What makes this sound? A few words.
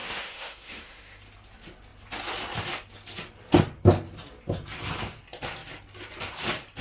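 plastic bag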